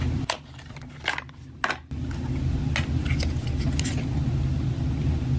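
Light handling of a plastic powder compact and its cardboard box: a handful of short, sharp clicks and taps as the compact is taken out and opened. A low steady hum lies beneath.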